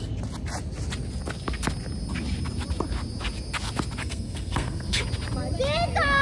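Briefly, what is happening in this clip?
A tennis point on an outdoor hard court: racket strikes on the ball, ball bounces and scuffing footsteps, with a few sharp hits standing out.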